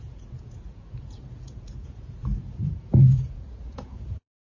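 Metal knitting needles clicking faintly as stitches are worked, with a louder soft knock about three seconds in. The sound cuts out completely near the end.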